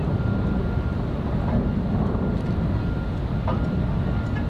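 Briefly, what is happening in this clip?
Steady low mechanical rumble of port machinery and ship engines, with faint steady whine tones and a few light clicks over it.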